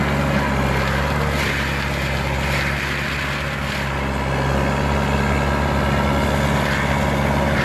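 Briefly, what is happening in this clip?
Lamtrac LTR6125 tracked forestry carrier's diesel engine running steadily under load, driving a Denis Cimaf 180D mulcher head, with a dense hiss from the mulcher over the engine's hum and a few brief surges and dips as it works through brush.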